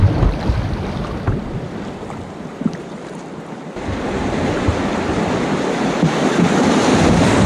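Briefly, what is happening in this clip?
Rushing whitewater of shallow river rapids around a canoe as it runs them, with wind buffeting the microphone.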